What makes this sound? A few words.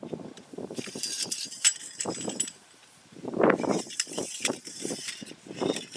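metal chain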